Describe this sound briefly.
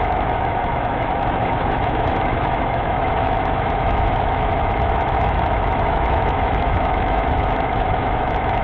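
Motorcycle engine running at a steady cruise while riding, a loud, even drone with no change in pitch, picked up by a camera mounted on the bike.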